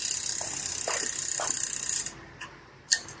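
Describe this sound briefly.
Road bike drivetrain being handled in a repair stand: a string of clicks and knocks.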